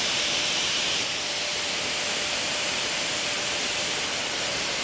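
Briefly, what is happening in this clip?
Angle grinder with a thin cutoff wheel cutting a groove into cast iron: a steady motor whine with a hiss of abrasive cutting, the pitch sagging briefly a few times as the wheel bites. The crack in the cast iron vise body is being opened into a slot so that bronze braze can flow down into it.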